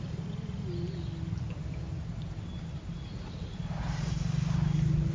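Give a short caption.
Outdoor ambience at a lily-pad pond.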